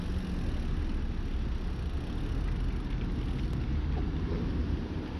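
Steady low rumble of city traffic and wind on the microphone, heard from a bicycle riding between cars.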